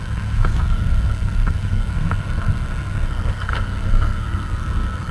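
Wind buffeting the microphone as a steady low rumble, with a faint high-pitched whine running underneath.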